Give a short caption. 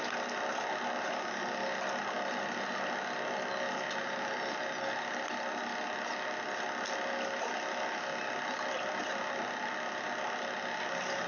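A steady mechanical hum made of several even tones.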